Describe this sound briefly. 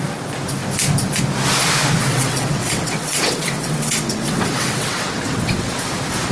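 Grooming shears snipping through a dog's coat.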